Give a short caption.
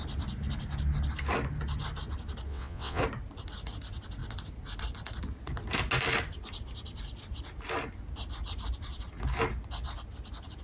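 Cross Aventura fountain pen's nib writing cursive on paper.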